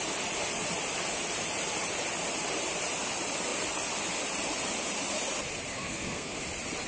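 Mountain stream cascading over boulders below a waterfall: a steady, even rush of water, dropping a little in level about five and a half seconds in.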